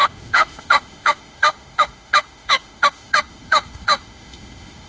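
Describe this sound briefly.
Wild turkey yelping.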